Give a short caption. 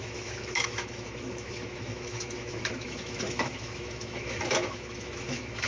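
Dishes being washed by hand at a stainless steel sink: plastic plates and bowls knocking together and set down in a plastic dish rack.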